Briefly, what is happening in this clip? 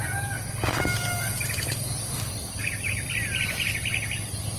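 Birds chirping and calling: scattered short whistled notes and quick trills.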